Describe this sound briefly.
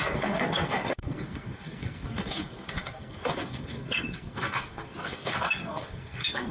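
Irregular metallic clinks and knocks as metal tools and parts are handled during work on a staircase.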